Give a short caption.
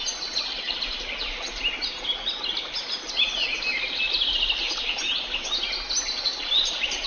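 A dense chorus of many small songbirds chirping and trilling at once, a busy overlapping dawn-chorus-like texture with no pauses.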